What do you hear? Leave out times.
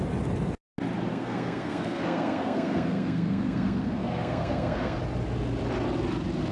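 Lockheed Super Constellation's four Wright R-3350 radial piston engines and propellers droning steadily as the airliner flies past.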